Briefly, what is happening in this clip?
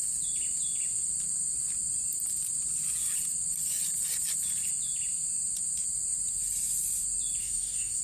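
Steady, high-pitched chorus of insects, crickets, droning without a break, with a few faint clicks and several short falling chirps now and then.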